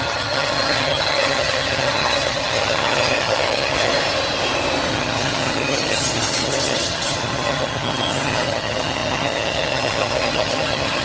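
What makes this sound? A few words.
freight train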